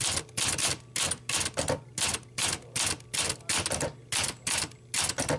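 Olympia SM9 manual portable typewriter being typed one-handed: its type bars strike the paper on the platen in an even run of sharp clacks, about three a second.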